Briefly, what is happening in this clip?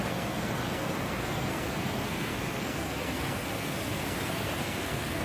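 Steady, even hiss of background noise.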